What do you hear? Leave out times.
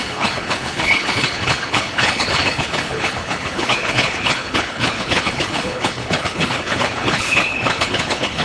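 JR Freight Koki container wagons rolling past, their wheels clattering steadily over the rail joints. Brief high squeaks come here and there over the clatter.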